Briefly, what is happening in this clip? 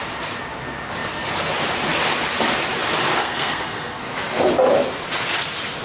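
Household containers and packets being handled and set down: scattered rustling and clattering.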